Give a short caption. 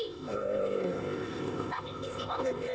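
A small ATV engine running steadily as the quad rides along.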